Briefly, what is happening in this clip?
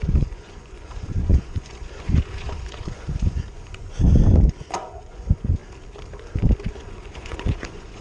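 Road bike rolling on a wet gravel road, heard from a handlebar-mounted camera.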